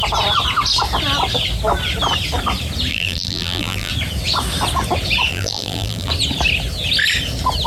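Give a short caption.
A flock of chickens: chicks giving many short high peeps and hens clucking in quick runs of soft notes, all fairly faint.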